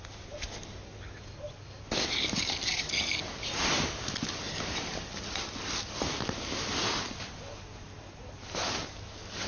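Hands handling small ice-fishing tackle (side cutters, spare nod tips, a small winter rod): scattered rustling with a few clicks, and one sharp click about two-thirds of the way through.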